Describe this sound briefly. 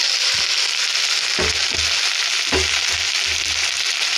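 Diced brinjal sizzling in oil in an aluminium pressure cooker, a steady sizzle.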